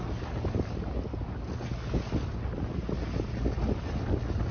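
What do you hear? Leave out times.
Outboard-powered boat running over choppy sea: a steady low engine drone under heavy wind buffeting on the microphone and the rush and slap of water along the hull.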